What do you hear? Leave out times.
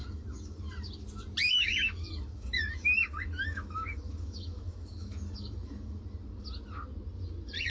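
Cockatiels calling: short chirps and squawks at irregular intervals, some sliding up and down in pitch, over a steady low hum.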